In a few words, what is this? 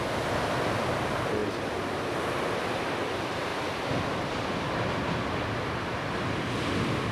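ocean waves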